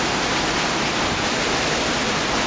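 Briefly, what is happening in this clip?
Hurricane-force wind and heavy rain.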